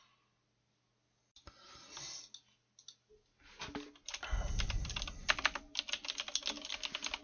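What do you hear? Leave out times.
Typing on a computer keyboard.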